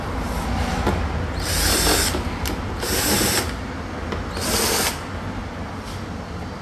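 Cordless drill-driver running in three short bursts, each under a second, unscrewing the screws that hold a washing machine's detergent drawer.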